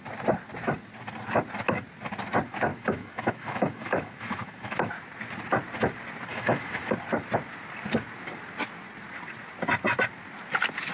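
Cleaver chopping pineapple on a wooden chopping board: irregular sharp knocks, about two a second, with a quick cluster of cuts near the end.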